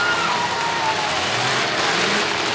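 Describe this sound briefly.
Demolition derby cars' engines revving up and down over a steady din of engine noise and crowd voices.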